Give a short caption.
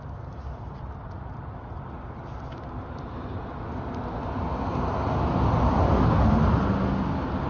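Road traffic heard at a distance.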